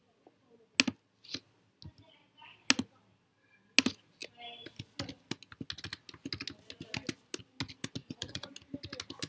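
A few single mouse clicks a second or two apart, then rapid computer keyboard typing through the second half as a password is keyed in twice.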